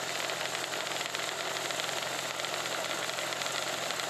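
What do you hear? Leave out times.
Machinery running steadily with an even, engine-like hum.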